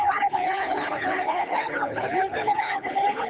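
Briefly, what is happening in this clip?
Speech only: women talking, more than one voice.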